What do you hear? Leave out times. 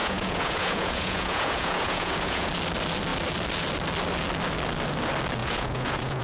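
Speedboat engine running hard at speed, its note stepping up in pitch a couple of times, under a steady rush of wind and water spray on the microphone.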